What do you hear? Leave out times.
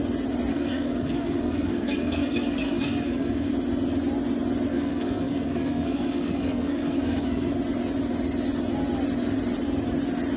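A steady low hum that does not change.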